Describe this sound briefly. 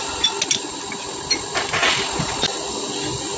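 Scattered metal clinks and knocks as a steel clutch plate is handled and clamped in a lathe's jaw chuck.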